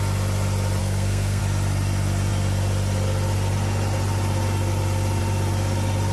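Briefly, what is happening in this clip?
New Holland tractor's diesel engine running steadily under load while pulling a tillage implement through a field, heard from the operator's seat; the engine note holds an even, unchanging pitch throughout.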